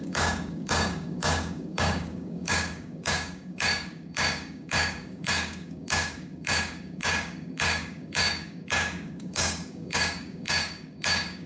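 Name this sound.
hammer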